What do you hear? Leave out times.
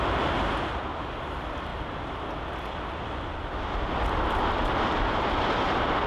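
Rushing floodwater with heavy wind buffeting the microphone.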